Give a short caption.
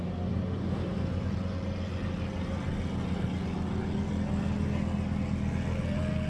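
A car engine running steadily, with road noise.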